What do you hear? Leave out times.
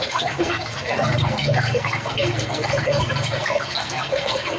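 Water trickling and splashing steadily into a small koi pond, a dense patter of tiny splashes.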